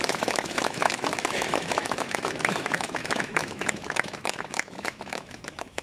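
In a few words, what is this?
applause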